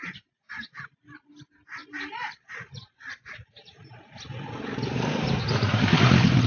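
Birds chirping in short bursts, then a rushing noise with a deep rumble that swells over about three seconds, peaks, and fades near the end.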